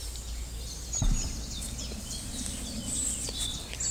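Birds chirping and twittering in short high calls, over a faint outdoor hush. A low thud at the very start, the loudest moment, fades over the first second, and a second low thud comes about a second in.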